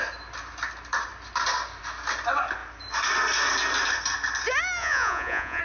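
Voices and a few sharp knocks from a video playing on a screen, heard through the device's speaker, with one drawn-out rising-and-falling cry about five seconds in.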